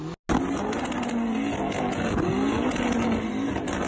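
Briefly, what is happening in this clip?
Car engines fitted with exhaust flamer kits, revving with sharp exhaust bangs as the flamer ignites unburnt fuel in the exhaust.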